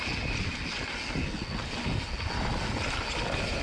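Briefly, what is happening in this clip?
Mountain bike descending a dirt singletrack at speed: a continuous rush of tyres on dirt and the bike rattling over bumps, mixed with wind buffeting the microphone.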